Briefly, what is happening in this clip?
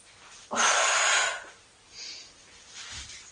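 A woman's breathing.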